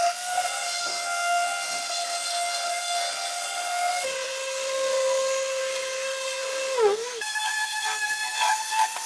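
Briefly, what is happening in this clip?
Electric random orbital sander running on a pine board, its dust port hosed to a shop vacuum.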